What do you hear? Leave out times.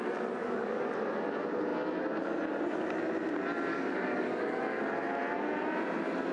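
Racing superbike engines at full race pace. Their engine note glides down and up several times as the bikes slow for the corners and accelerate out of them.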